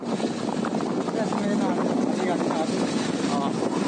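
Voices talking over a steady rushing noise.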